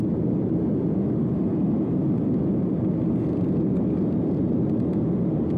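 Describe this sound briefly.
Steady cabin noise of a Boeing 737-500 climbing out after takeoff: its CFM56-3 turbofan engines and the airflow over the fuselage, heard from inside the cabin as an even low rumble.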